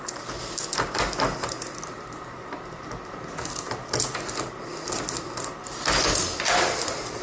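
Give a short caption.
Key being worked in the cylinder of a DOREX heavy-duty Grade 1 classroom knob lock: irregular metallic clicks of the key and lock mechanism in clusters, with the keys on the ring jangling.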